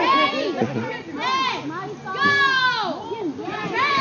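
A group of children shouting and squealing at play, with high squeals that rise and fall about half a second, a second and a half, and two and a half seconds in.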